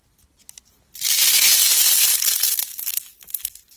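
Hands squeezing and pulling apart a soft squishy material, slime or a squishy toy, with a loud crackling, tearing noise lasting about a second and a half that starts about a second in, followed by a few soft clicks.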